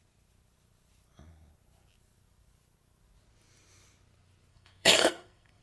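A person coughing once, short and loud, about four and a half seconds in.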